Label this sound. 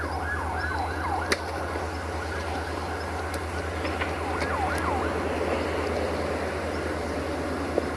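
train engine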